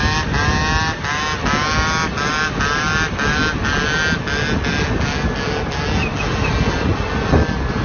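Yamaha Aerox scooter's engine revving high through a wheelie, its pitch rising and falling again roughly twice a second, then holding steadier. Heavy wind rumble sits under it, and the sound cuts off abruptly near the end.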